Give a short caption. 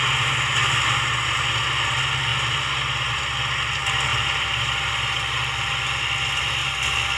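Kubota L5018SP tractor's diesel engine running steadily under load as it drives a rotary tiller through grassy field soil in first gear. It fades slowly as the tractor moves away.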